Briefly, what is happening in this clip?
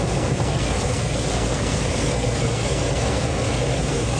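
Heavy diesel farm machinery running steadily at a constant speed: a continuous low engine drone with a wash of mechanical noise over it, most likely the combine at work harvesting corn.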